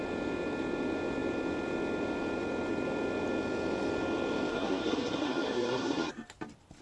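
Cooling fan of a Makisel Smart-350 mini inverter welding machine running steadily while the welder is powered on, a whooshing rush with a faint high whine over it. It stops abruptly near the end, followed by a few faint clicks.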